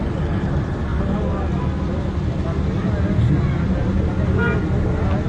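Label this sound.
traffic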